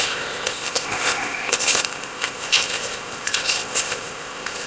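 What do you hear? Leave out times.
Scissors snipping through a packing-foam ring, trimming a thin sliver off its edge: a long run of short, irregular cuts.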